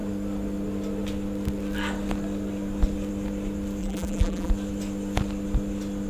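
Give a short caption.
Steady low electrical hum.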